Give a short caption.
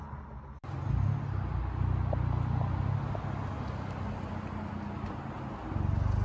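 BMW F21 118i's 1.5-litre three-cylinder turbo engine heard through an exhaust with the rear silencer (backbox) deleted. It revs up and down several times.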